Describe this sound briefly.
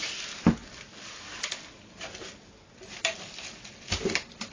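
Cardboard box being opened and plastic wrapping being torn and crinkled off the packed cans, a dense run of irregular crisp rustles and clicks.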